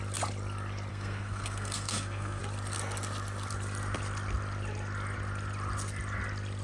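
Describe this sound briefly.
Garden pond water trickling steadily, over a constant low hum, with a few scattered sharp clicks.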